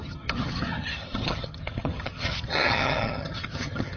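Footsteps on gravel with faint, indistinct talk, a few sharp clicks about one and a half seconds in, and a short breathy hiss around three seconds.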